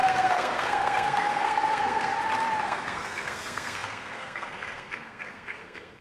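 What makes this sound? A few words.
crowd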